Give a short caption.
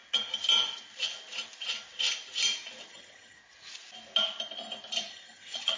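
Steel bolts, nuts and washers clinking and ticking against a stack of cast-iron brake rotors as they are fitted by hand. Light metallic clinks come in clusters.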